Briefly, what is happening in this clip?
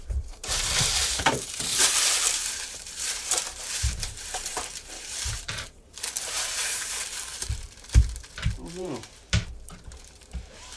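Crinkling and crumpling of packaging being handled and cleared off a table, in two long stretches, with a few sharp thumps of objects being set down or moved.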